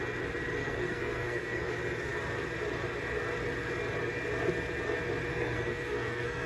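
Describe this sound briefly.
Electric stand mixer running steadily with its dough hook, kneading pie-crust dough: a constant motor hum with a faint whine.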